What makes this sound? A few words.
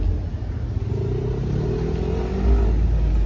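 vehicle engine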